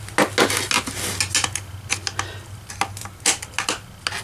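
Irregular sharp metal clicks and scrapes of a thin screwdriver or pick working against the rusty steel housing of an electric cooling fan motor, prying at the magnets inside.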